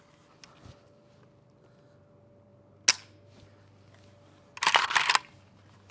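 Pioneer Arms 5.56 Sporter underfolder AK being dry-fired: a single sharp metallic snap of the hammer falling about 3 seconds in, then about half a second of metal clatter from the steel action a couple of seconds later.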